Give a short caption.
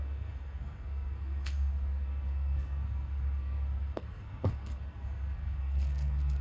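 Garden hose with a spray nozzle spraying water onto a hand.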